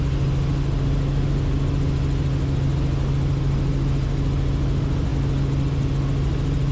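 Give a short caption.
Helicopter's engine and rotors running, heard from on board: a steady, unbroken drone with a constant low hum.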